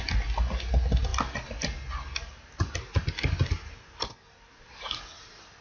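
Typing on a computer keyboard while a password is entered: a quick run of key clicks for about four seconds, then one sharper, louder click.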